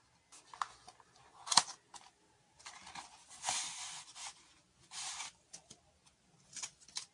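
A small cardboard box being opened. A utility knife cuts its seal with a few sharp clicks and scrapes, the loudest click about two seconds in. Then the inner tray slides out of its paper sleeve with soft scraping swishes.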